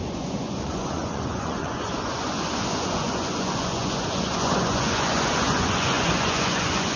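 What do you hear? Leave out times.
Ocean surf breaking and washing up a sandy beach, with wind rumbling on the microphone.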